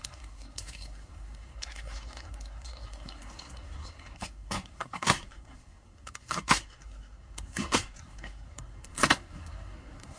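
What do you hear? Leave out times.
Peeled elephant foot yam stalks being rubbed and rinsed by hand in a steel bowl of water, with dripping and light splashing.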